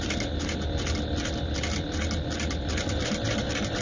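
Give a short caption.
Industrial sewing machine stitching through vinyl wrapped over plastic tubing: a fast, even ticking of the needle and feed over a low hum.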